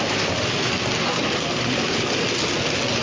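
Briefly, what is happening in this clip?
H0-scale model electric locomotive hauling freight wagons along the layout's track, with a steady rolling whir of wheels and motor.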